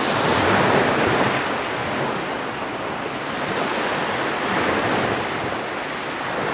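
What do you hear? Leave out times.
Sea waves breaking and washing on the shore.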